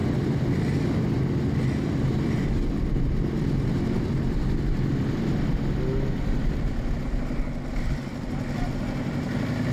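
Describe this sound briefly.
Old motorcycle engines running as a stream of classic bikes rides past close by, the sound rising and falling as machines pass and rev.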